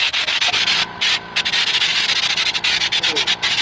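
Air-fed texture spray gun hissing as it blasts a thick Flexibond-and-cement texture coat, cut off briefly twice just after a second in.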